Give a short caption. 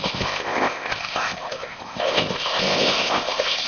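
Shallow muddy paddy-field water splashing and sloshing as people wade quickly through it, legs and hands kicking up repeated splashes.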